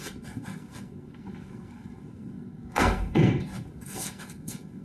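A bow being shot: a sharp, loud crack about three seconds in as the string is loosed, then a second sharp smack a fraction of a second later as the arrow strikes.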